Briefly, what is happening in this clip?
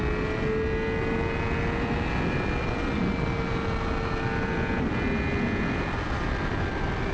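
Yamaha R6 inline-four engine running at a steady highway cruise.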